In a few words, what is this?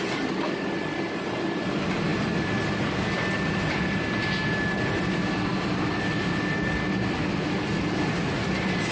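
machinery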